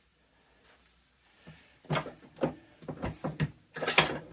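A bench vise being loosened around a jet pump housing: after a quiet start, a run of metal clunks and scrapes from about one and a half seconds in, the sharpest one near the end.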